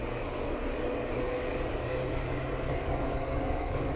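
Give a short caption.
Seibu 2000 series electric train running, heard from inside the car. Whining tones from the traction motors and gearing rise in pitch while the running noise of wheels on rail grows steadily louder as the train accelerates.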